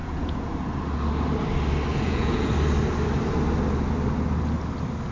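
A road vehicle passing by: a low rumble that builds to a peak about halfway through and then fades away.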